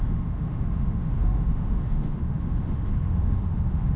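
Steady low rumble of a heavy goods lorry's diesel engine and tyres, heard from inside the cab while driving slowly. A faint thin steady tone sits above the rumble.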